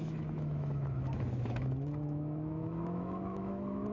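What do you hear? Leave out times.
Citroën Saxo VTS's 1.6-litre four-cylinder engine heard from inside the cabin, driven hard on track: loud and steady, with the revs dropping and climbing again several times as gears are changed.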